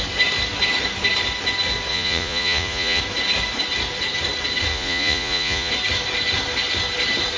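Honda ASIMO humanoid robot's joint motors whining steadily and high-pitched as it hops and turns, over a fast irregular clicking and soft thumps of its feet.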